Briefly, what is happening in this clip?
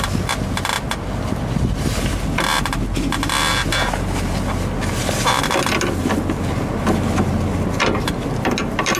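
Pliers clinking and scraping on metal: irregular small metallic clicks and scrapes as they work at a brake hose's retaining clip on its steel bracket, with louder scraping spells now and then.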